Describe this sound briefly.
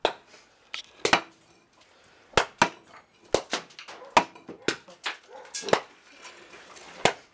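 Hammer blows on a hot iron bloom held in tongs on a steel plate, consolidating the bloom.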